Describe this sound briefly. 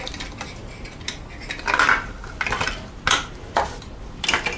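Dishes and cutlery clinking and clattering in irregular bursts, with quiet gaps between.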